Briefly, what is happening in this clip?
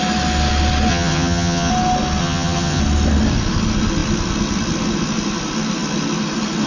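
Laser cutter running through a cut in plexiglass: a steady whir of its fans with a low hum.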